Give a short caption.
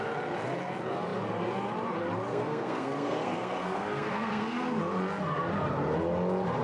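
Several drift cars sliding through the corners together, their engines revving up and down over one another with tyres skidding and squealing throughout.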